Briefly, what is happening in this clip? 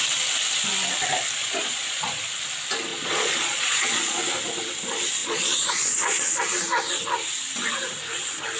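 Whole fish deep-frying in a wok of hot oil, a steady sizzle over a low hum.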